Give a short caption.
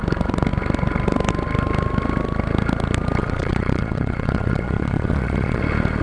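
Radio-controlled plane's motor and propeller heard from on board in flight.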